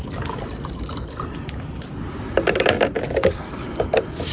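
Light plastic clicks and knocks as a shower pump's hose is worked down into the neck of a plastic water jug, busiest about three seconds in.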